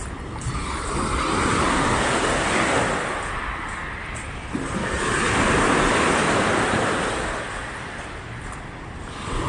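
Small waves washing onto a Lake Michigan beach. The hiss swells and fades in a few slow surges, over a low rumble of wind on the microphone.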